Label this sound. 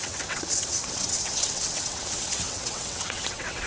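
dog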